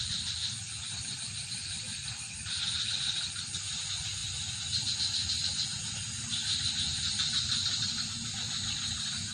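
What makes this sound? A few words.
crickets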